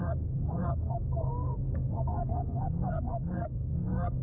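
Goose calls blown in rapid, overlapping honks and clucks, several a second, imitating Canada geese to pull an approaching flock in over the decoys. A steady low rumble runs underneath.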